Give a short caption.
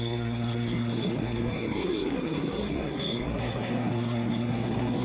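Crickets chirring steadily, with short chirps scattered over them, above a steady low hum.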